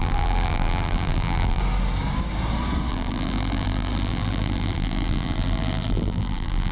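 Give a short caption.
Mitsubishi GS21 compact tractor's diesel engine running as the tractor is driven around, its pitch rising and falling gently as the speed changes.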